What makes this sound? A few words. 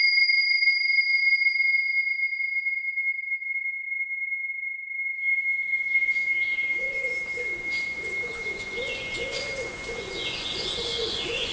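chime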